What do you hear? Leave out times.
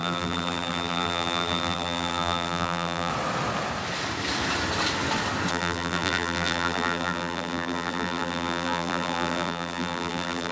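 Oslo trams running past on wet rails.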